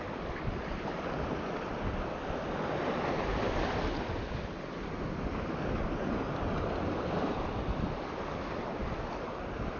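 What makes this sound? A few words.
wind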